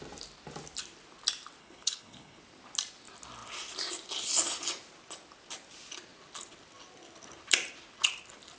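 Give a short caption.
Close-miked chewing and biting of chicken curry with rice.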